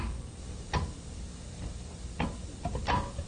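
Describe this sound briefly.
Sliding-vane pump cam being worked into the pump casing by hand.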